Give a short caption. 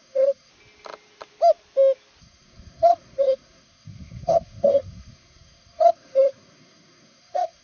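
Male common cuckoo singing its two-note "cu-coo".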